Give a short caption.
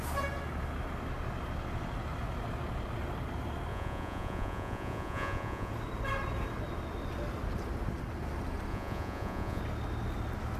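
Large diesel bus engines running with a steady low rumble, with three short horn toots.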